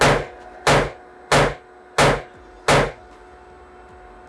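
Five gunshots from an AR-15-style rifle being test-fired, evenly spaced about two-thirds of a second apart, each with a short ringing tail.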